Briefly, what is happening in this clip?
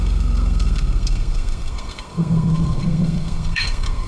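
Metal spoon stirring a thick flour-and-water paste in a glass tumbler: faint scattered clicks and scrapes.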